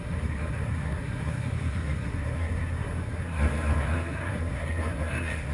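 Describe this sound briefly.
Harley-Davidson V-twin engine running steadily at cruising speed, a deep low rumble, with wind rushing over the microphone.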